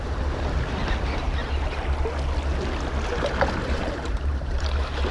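Sea water washing and trickling against shore rocks, over a steady low rumble, with a few faint ticks.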